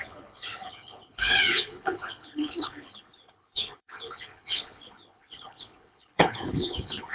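Chickens clucking, with short calls scattered throughout and the loudest call about a second in.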